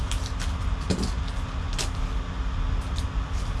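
Scissors snipping open a foil card pack, with the foil crinkling in short, scattered crackles and clicks over a steady low hum.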